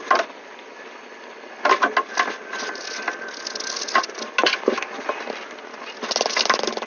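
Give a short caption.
Paintbrush strokes scrubbing across textured canvas paper.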